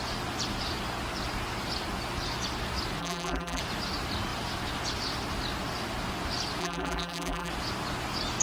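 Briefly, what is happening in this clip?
Small birds chirping over a steady background hiss.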